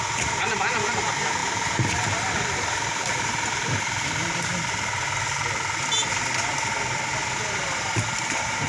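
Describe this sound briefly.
An engine running steadily at idle, with a constant hum, under indistinct voices talking.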